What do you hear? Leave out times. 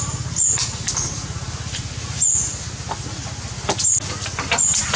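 A macaque crunching ice.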